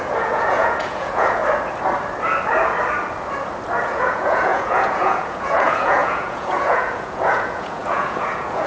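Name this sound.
dog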